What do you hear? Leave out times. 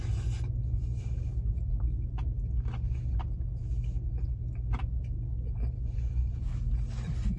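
A person chewing a mouthful of burger, with soft rustling and small clicks from its paper wrapper, over a steady low hum inside a car.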